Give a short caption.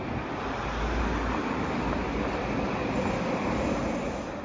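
A Vancouver SkyTrain train running on the elevated guideway.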